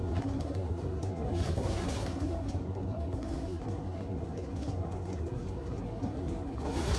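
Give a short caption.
Bus's Cummins ISBe185-30 diesel engine running steadily, with a low hum and road noise.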